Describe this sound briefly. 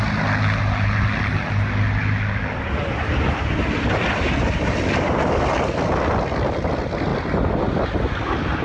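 Piston engines of vintage propeller-driven fighter aircraft running and flying past, a steady low drone over a broad rush of propeller noise.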